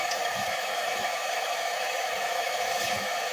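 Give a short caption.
Kitchen mixer tap running into the sink as hands and a cloth are rinsed under the stream, a steady rush of water.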